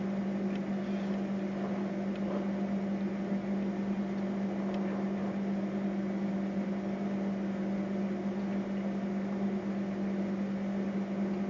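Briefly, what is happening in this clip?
A steady low mechanical hum.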